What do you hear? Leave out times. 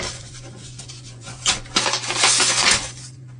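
Hands working a plastic packing piece out of a new HP LaserJet printer: scattered scrapes, rustles and clicks of plastic.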